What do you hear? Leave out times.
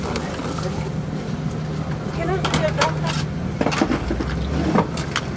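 Airliner cabin noise inside a United Boeing 777-200 on the ground.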